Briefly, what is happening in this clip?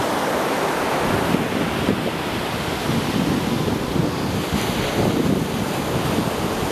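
Ocean surf breaking and washing in, a dense steady rush that swells and eases as waves roll through.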